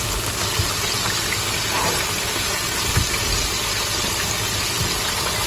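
Sliced onions and red pepper strips sizzling gently in oil in a frying pan: a steady, low hiss with a few faint ticks.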